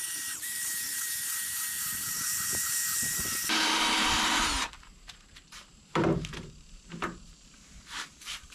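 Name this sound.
power drill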